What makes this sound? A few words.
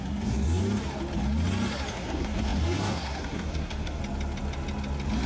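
off-road vehicle engine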